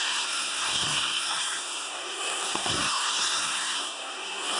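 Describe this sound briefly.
Angle grinder with a slit abrasive sanding disc sanding a wooden slab and its resin-and-sawdust filler: a motor whine that wavers as the disc is pressed into and eased off the wood, over a steady hiss of sanding.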